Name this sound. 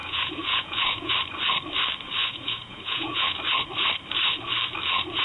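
snap swivel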